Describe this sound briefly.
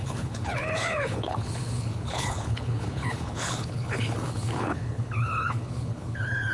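Boxer dog whining: a quick run of short, high, rising whines.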